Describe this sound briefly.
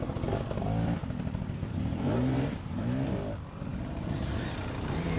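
Off-road motorcycle engines revving up and easing off again and again as the bikes climb and pick their way along a muddy trail, the pitch rising and falling with each burst of throttle. The sound changes abruptly a few times as one rider gives way to the next.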